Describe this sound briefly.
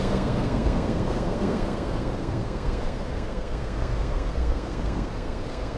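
Ocean surf breaking, with wind noise on the microphone and boat engines running as the boats push through the waves.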